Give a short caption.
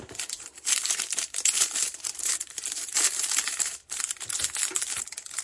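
Clear plastic wrapper on a pack of trading cards crinkling as it is torn open and peeled off the card stack, after some quieter handling of the cardboard box.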